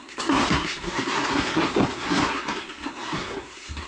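Things being handled and moved about in a box: irregular rustling and light knocks that die down near the end.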